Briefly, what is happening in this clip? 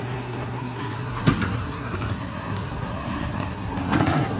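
Mercedes-Benz Econic bin lorry's diesel engine idling steadily with a faint high whine, while a few knocks and clatters come from wheelie bins being wheeled up to its rear lifts.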